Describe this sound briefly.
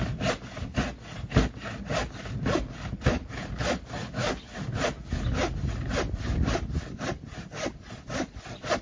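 Hand saw cutting through a shed's timber wall cladding in steady, rapid back-and-forth strokes.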